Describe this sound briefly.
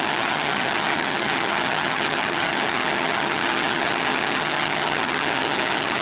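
River water rushing over low rock ledges and small cascades, a loud, steady, even rush.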